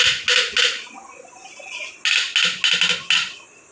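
Ratchet wrench clicking in quick runs of sharp clicks, a short run at the start and a longer one after a pause of about a second, as crankshaft main bearing cap bolts are turned through a 90-degree angle-tightening step.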